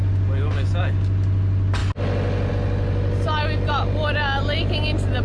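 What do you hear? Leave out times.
A boat's inboard engine running steadily under way, a constant low drone that carries below deck, with voices over it at times.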